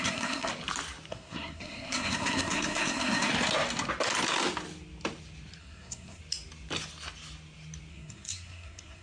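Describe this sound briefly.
Juki TL2010Q straight-stitch sewing machine topstitching cork fabric in five short runs with pauses between them.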